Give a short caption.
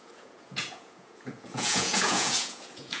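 Two cats wrestling on a wooden floor: a string of irregular thumps and scuffling.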